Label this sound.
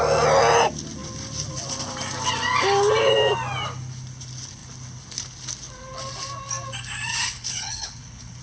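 chicken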